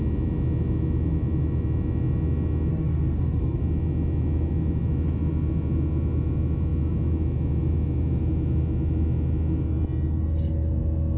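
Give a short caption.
Boeing 737-900ER cabin noise in flight: the steady drone of the CFM56-7B turbofans with several steady whining tones over a deep rumble of engine and airflow.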